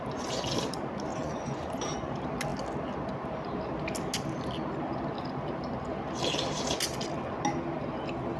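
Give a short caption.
Slurping of laksa noodles and broth sucked in from a bowl with chopsticks.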